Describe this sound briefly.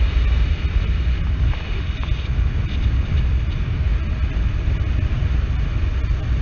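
Steady wind rush buffeting the camera microphone on a Honda CB motorcycle in motion, with the bike's engine and road noise underneath.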